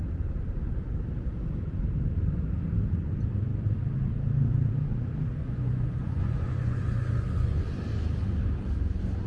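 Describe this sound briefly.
Road traffic.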